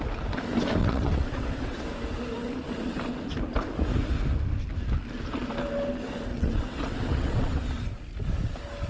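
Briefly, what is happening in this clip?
Mountain bike riding fast down a dirt trail: wind buffeting the camera microphones, tyres rumbling over dirt and the bike rattling over bumps. A few short high squeals come and go.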